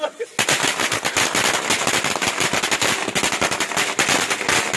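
A string of firecrackers going off on the ground: a rapid, unbroken run of sharp bangs, many each second, starting about half a second in.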